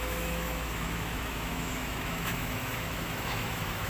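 Steady low drone of distant motor engines, with no distinct events.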